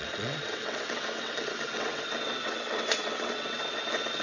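Lion Indigo 14 home sewing machine running steadily on its newly replaced motor, a continuous high mechanical whine, with a single click about two and a half seconds in.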